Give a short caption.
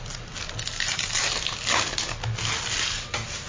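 Foil trading-card pack wrapper crinkling and tearing as it is opened.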